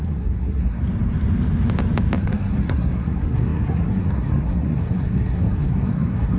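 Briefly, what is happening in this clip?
Cabin noise of a British Airways Airbus A380 rolling out on the runway just after touchdown: a loud, steady low rumble of wheels and engines.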